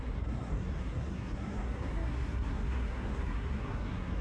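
Street traffic noise: a steady low rumble of passing cars.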